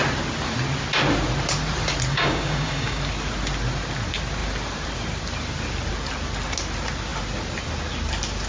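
Flies buzzing low and steady, with a handful of sharp clicks scattered through, the loudest about a second in.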